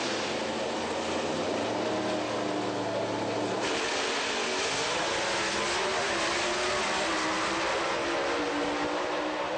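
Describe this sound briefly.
Pro Stock drag racing cars' V8 engines running loud at the starting line.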